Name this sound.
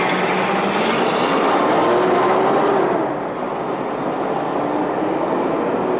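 car engine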